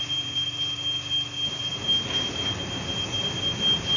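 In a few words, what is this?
train doors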